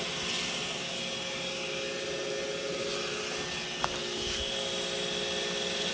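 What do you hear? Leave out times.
iRobot Roomba i3+ robot vacuum running on a hardwood floor: a steady whir of its suction fan and brush motors, with a few brief clicks along the way.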